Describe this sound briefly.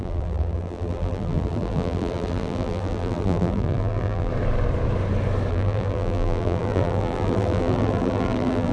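Powerboat engines running at speed through rough water, with the wash and splash of breaking waves.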